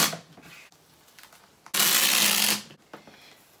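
Packing tape pulled off a handheld tape dispenser: a short rip at the start, then a longer, loud rip of almost a second about two seconds in.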